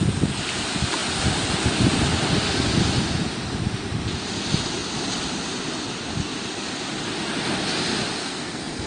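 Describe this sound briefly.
Small sea waves breaking and washing up a sandy beach.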